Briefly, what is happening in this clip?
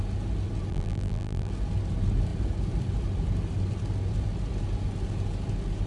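Steady low rumble of a car's engine and tyres on a wet road, heard inside the cabin, with a faint hiss of rain and spray.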